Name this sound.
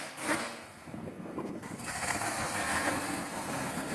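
car engine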